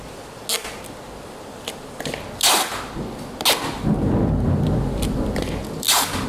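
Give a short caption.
Clear packing tape being pulled off its roll in about twenty short, sharp rips at uneven spacing, as a plastic-wrapped box is taped shut.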